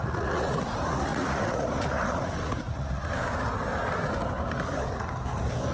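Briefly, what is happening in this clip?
Skateboard wheels rolling on a concrete bowl, a continuous rolling noise that swells and fades as the rider carves the walls.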